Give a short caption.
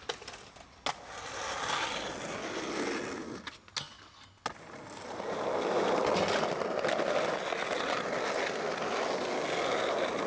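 Skateboard wheels rolling over pavement in a long steady run, with sharp clacks from the board's pops and landings scattered throughout.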